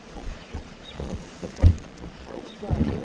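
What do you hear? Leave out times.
Small waves slapping against a boat hull in irregular low thumps, with wind noise on the microphone.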